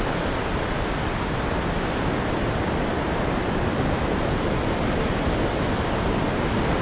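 Steady wash of surf on the beach: an even, unbroken hiss with no distinct events.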